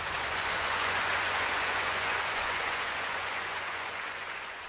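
Large concert audience applauding, a dense steady clapping that fades out near the end.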